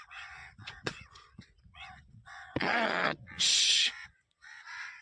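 A flock of crows cawing, short harsh calls coming every half second or so. About three seconds in come two much louder harsh bursts close together.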